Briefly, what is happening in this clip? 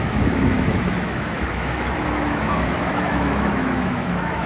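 A pack of Crown Victoria race cars running laps of an oval, their V8 engines mixing into a steady drone with engine notes rising and falling as cars pass, and some wind buffeting the microphone.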